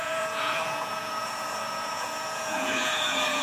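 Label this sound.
commentator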